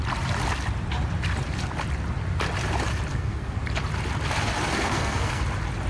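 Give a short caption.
Water splashing and sloshing around a person's legs as he wades into a muddy river, in short irregular splashes.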